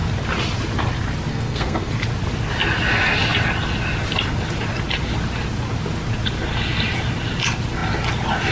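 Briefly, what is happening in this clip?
Wet chewing and mouth sounds of a mouthful of spicy fried chicken sandwich with ranch dressing, with a few sharp clicks and stretches of louder squelchy chewing.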